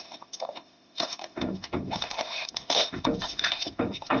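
Packaging being handled: cardboard and plastic rustling and crinkling as boxed lens items are lifted out of a shipping box, with irregular small ticks and one sharp click about three seconds in.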